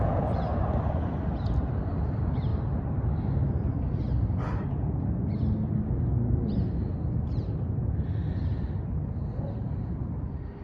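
Outdoor garden ambience: a steady low rumble of noise with scattered short bird chirps throughout and a single sharp click about four and a half seconds in.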